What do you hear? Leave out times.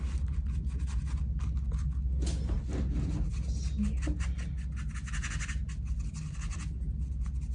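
Acrylic paint being worked onto a painting surface: a tool scratching and rubbing in many quick, irregular strokes over a steady low hum.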